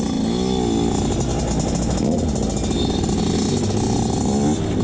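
2020 TM SMR 125 carburetted two-stroke supermoto engine pulling away and revving, its note climbing and dropping back several times as the bike gets under way.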